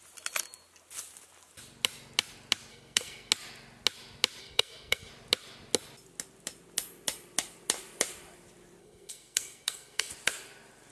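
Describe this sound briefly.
Hammer driving fencing staples into wooden posts to fasten welded wire fencing.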